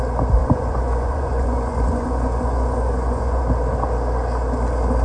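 Bathroom tap running steadily into the sink, with two light knocks just under a second in.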